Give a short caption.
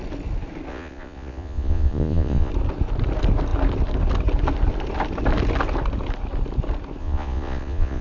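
Mountain bike rolling fast down a dirt bike-park trail: tyre noise and rumble over rough ground, with the frame, chain and suspension rattling and clattering over bumps, and wind rushing over the microphone.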